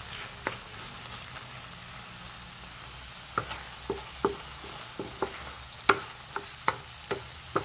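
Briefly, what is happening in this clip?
Chopped tomatoes and peppers sizzling softly in a frying pan.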